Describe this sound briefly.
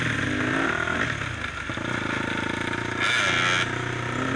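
Dirt bike engine revving up and down as it is ridden, heard from the rider's helmet.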